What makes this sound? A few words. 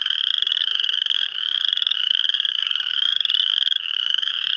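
frog chorus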